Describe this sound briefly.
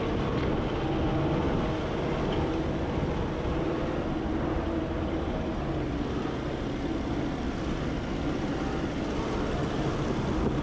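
Nissan Pathfinder R51's engine running steadily as the 4x4 drives a rocky off-road track.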